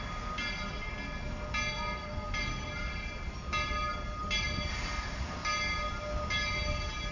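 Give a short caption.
Walt Disney World Railroad steam locomotive pulling into the station over a low rumble.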